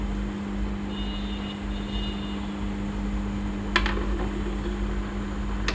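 Steady electric machine hum, with two sharp metallic clicks about two seconds apart past the middle, as parts of a Juki heavy-duty industrial sewing machine's mechanism are handled and adjusted.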